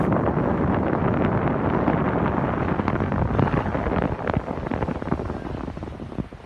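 Wind buffeting the microphone: a loud, ragged rumbling rush that eases off after about four and a half seconds.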